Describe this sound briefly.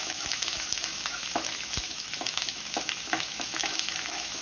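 Finely chopped garlic frying in hot oil in a metal kadai: steady sizzling and crackling, with a spatula stirring and scraping the garlic around the pan.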